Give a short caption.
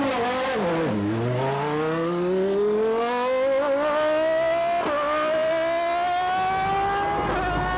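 Stewart SF1 Formula One car's Ford-Cosworth V10 accelerating away down the test strip.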